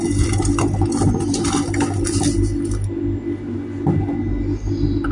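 Brown sugar poured from a plastic measuring cup into a nonstick frying pan: a tap at the start, then the granules pattering onto the pan for about three seconds, and a single light knock about three and a half seconds in, over a steady low hum.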